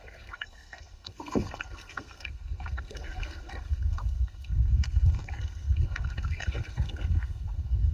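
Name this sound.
kayak paddle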